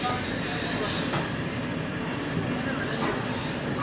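Passenger train pulling out slowly, with the steady running noise of the coaches' wheels on the rails.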